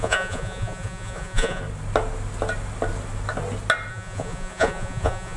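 Metal spoon stirring thick semolina halwa in a steel pan, clinking against the pan about twice a second.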